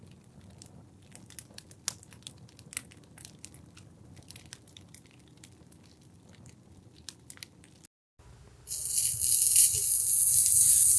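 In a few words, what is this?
frying pork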